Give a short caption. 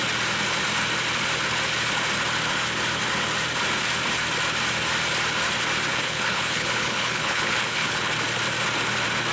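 Farm tractor engine running steadily at constant speed, a continuous drone with a steady rushing hiss over it.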